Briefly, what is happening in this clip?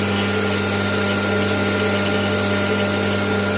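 Steady low machine hum of running lab equipment, a buzz with a few fainter higher tones, with a few faint clicks of metal parts being handled.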